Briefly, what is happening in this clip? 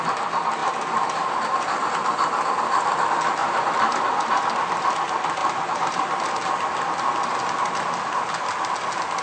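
Model passenger train rolling past on a model railway, its coach wheels clicking fast over the rail joints over a steady hum.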